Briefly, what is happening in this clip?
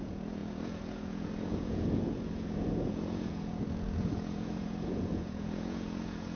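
Off-road motorcycle engine running steadily while riding.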